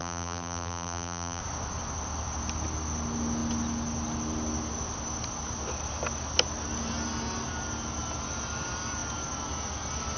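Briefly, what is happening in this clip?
Steady high-pitched chirring of insects such as crickets over a low hum, with a few single sharp clicks.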